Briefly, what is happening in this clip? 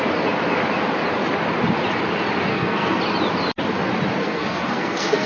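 Outdoor ambience.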